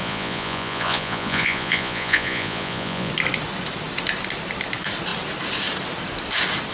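Light clicks, taps and paper rustles from cardstock and a plastic craft tool being handled on a tabletop, with one sharper click about six and a half seconds in.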